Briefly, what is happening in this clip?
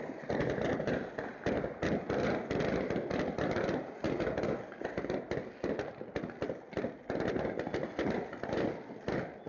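Fireworks display: a dense, continuous barrage of bangs and crackling bursts with no pause.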